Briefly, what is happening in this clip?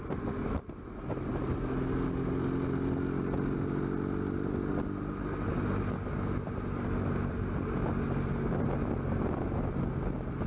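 BMW R1200GS boxer-twin engine running as the bike is ridden along.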